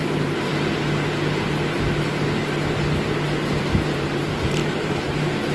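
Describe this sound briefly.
Steady machine-like hum over an even hiss.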